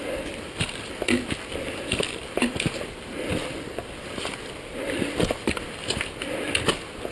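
Footsteps of hikers on a rocky trail: irregular scuffs and sharp knocks of boots on stone, the loudest about a second in, over soft rustling.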